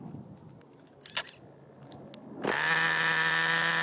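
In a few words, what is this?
nitro RC engine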